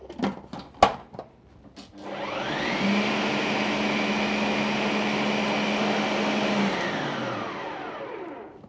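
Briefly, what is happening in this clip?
Bosch food processor blending cauliflower purée with cream: a few clicks and knocks of handling.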